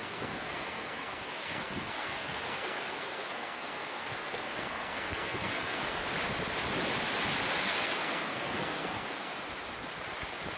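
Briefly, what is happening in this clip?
Sea waves washing over shoreline rocks, with wind buffeting the microphone.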